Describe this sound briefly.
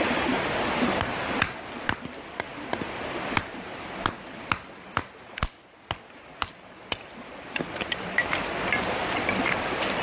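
Batoning firewood: a wooden stick knocks on the spine of a custom leaf-spring steel knife set into a short log, splitting it, in sharp irregular knocks that come in clusters.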